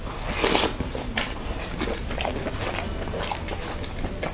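Close-up chewing of a mouthful of rice mixed with fried potato: a sharp mouth sound just under a second in, then many small, irregular wet clicks of chewing. The fried potato has gone a little soggy.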